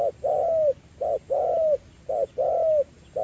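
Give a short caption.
Spotted dove cooing.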